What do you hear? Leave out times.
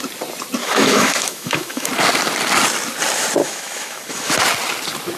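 A toddler pulling apart a burrito by hand on a plastic plate: quiet squishing and tearing of tortilla and filling, with mouth sounds of eating and scattered small clicks.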